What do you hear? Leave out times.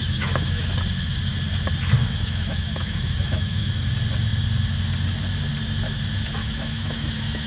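Steady high-pitched insect chorus like crickets trilling, with a few soft taps of a kitchen knife cutting boiled pork on a wooden chopping board.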